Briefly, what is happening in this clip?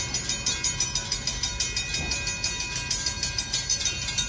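Railroad grade-crossing warning bell ringing rapidly and steadily as the train's last cars pull away.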